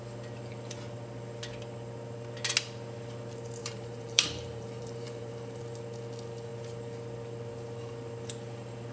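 A pocketknife blade prying up and peeling off a freshly cut sheet of gasket material, giving a few short clicks and scratches, the sharpest about four seconds in. Under it runs a steady hum.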